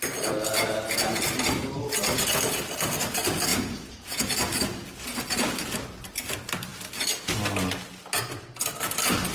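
A flock of edible-nest swiftlets in a dark swiftlet house, making a dense, rapid rattle of clicks mixed with twittering.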